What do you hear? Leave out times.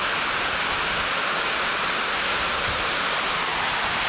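Fast-flowing water rushing steadily with a strong current.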